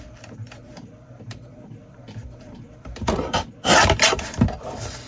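Paper handled on a paper trimmer, with faint light ticks, then a louder scraping rub of paper and blade about three seconds in as the page is trimmed straight.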